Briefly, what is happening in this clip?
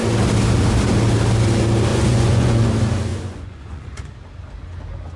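Motorboat running at speed, heard from inside the cabin: a steady engine drone with wind and water rushing over the hull.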